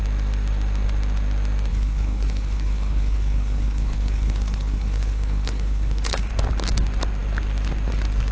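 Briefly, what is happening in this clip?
Steady low electrical hum of the recording setup.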